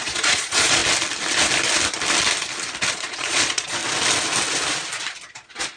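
Clear plastic packaging bag crinkling and rustling continuously as a plush cushion is handled and pulled out of it, dying away near the end.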